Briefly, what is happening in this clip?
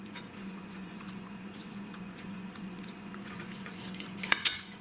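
A metal fork clinking and scraping on a plate during a meal, with a handful of sharp, louder clinks spread through and many fainter ticks between, over a steady low hum.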